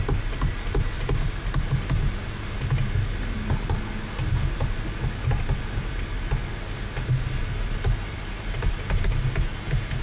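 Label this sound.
stylus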